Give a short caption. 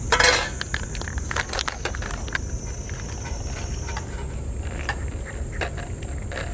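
Cicadas buzzing steadily at a high pitch over a low background rumble.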